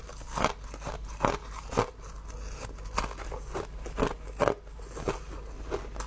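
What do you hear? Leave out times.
Hard crushed ice crunching and crackling as it is bitten, and chipped and scraped in a plastic tub with a thin metal tool: a dense, irregular run of sharp crackles and clicks.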